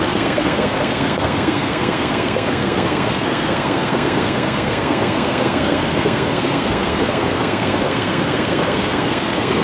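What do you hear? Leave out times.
Muddy runoff stream rushing and cascading over small falls in an eroded earth gully: a steady, loud rush of water.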